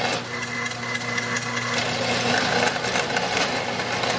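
Small 6-inch metal-cutting bandsaw running, its blade cutting through a flat metal bar: a steady motor hum under a continuous rasp of the teeth on the metal.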